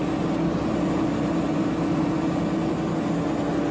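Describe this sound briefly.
Tracked skid steer loader's engine running steadily, its pitch dipping a little and rising again several times as engine speed shifts.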